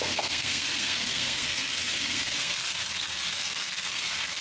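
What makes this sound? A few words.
frying food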